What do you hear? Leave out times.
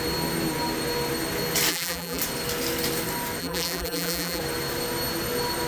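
Kenmore upright vacuum cleaner running steadily with a motor whine while picking up wood chips from carpet.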